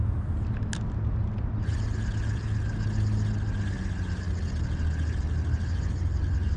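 Spinning reel cranked steadily from about one and a half seconds in, a whirring with fine rapid ticking, after a sharp click about half a second in. A steady low rumble runs underneath.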